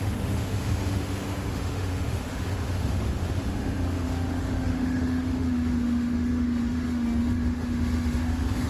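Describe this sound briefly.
Fishing boat's motor running steadily as the boat moves across choppy water, with wind buffeting the microphone.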